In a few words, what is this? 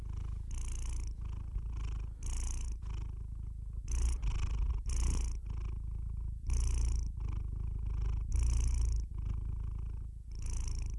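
cat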